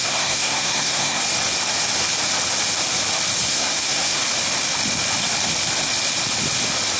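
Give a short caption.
Automatic truck tyre washer running: many pressurised water jets from the nozzle bars spraying and splashing onto the steel grates in a loud, steady rushing hiss, with a thin steady whine underneath.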